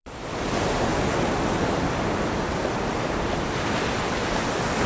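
A steady rushing noise, like surf, that fades in just after the start and holds at an even level.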